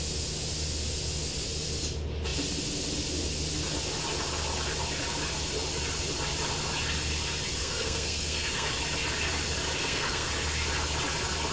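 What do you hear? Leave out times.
Hypertherm Powermax65 plasma cutter on a CNC plasma table cutting sheet steel: a loud, steady hiss of the plasma arc and its air, over a low pulsing hum.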